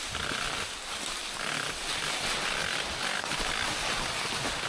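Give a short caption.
Mountain bike rolling down a rocky trail covered in dry leaves: the tyres crunch over stones and leaves, and the bike gives sharp rattling clicks and knocks.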